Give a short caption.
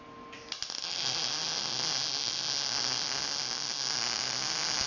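Hand-held plasma cutter slicing steel plate.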